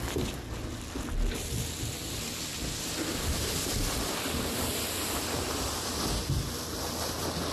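Wind rushing over the microphone in a steady hiss, with a few dull knocks from people moving about on the plywood roof deck; the sound cuts off suddenly near the end.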